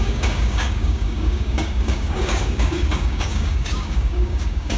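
Covered hopper cars of a freight train rolling past, their wheels clicking irregularly over the rail joints over a steady low rumble.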